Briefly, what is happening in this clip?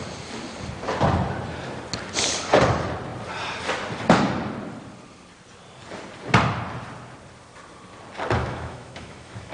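Bodies landing hard on a mat in a martial arts demonstration.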